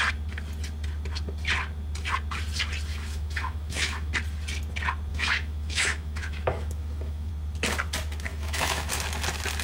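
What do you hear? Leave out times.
Silicone spatula scraping and tapping in a nonstick frying pan, stirring melted butter and pumpkin spice in short irregular strokes.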